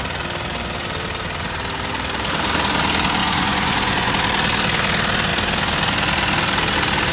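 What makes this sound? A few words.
truck engine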